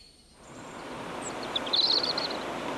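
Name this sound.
outdoor ambience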